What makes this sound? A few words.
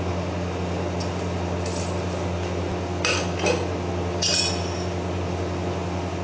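TIG welder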